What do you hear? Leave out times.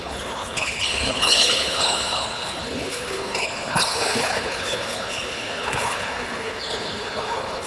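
Youth basketball game in a reverberant gymnasium: players and spectators calling out, a ball bouncing on the hardwood floor.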